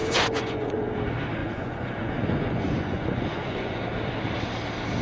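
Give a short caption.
Steady rumble and rushing noise of a running vehicle engine.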